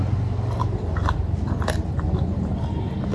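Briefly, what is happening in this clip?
Close-up mouth sounds of someone chewing and biting cooked mutton goat head, with scattered short wet clicks and crunches over a low steady hum.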